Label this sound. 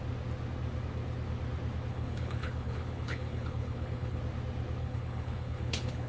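flaring tool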